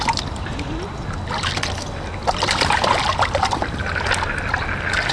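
Water sloshing and splashing in a plastic kiddie pool as a toddler stirs and scoops it with a toy shovel, with a few sharper splashes, the loudest about two and a half seconds in.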